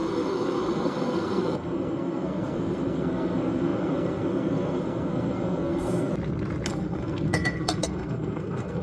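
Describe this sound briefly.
A metal tea scoop clinking against a metal tea tin and a stainless steel tea infuser.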